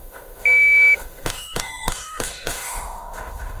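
A shot timer beeps once for about half a second. About a third of a second later come five quick .22 LR shots from a KelTec CP33 rimfire pistol, roughly a third of a second apart, and steel plates ring as they are hit. The last ring hangs on for about half a second.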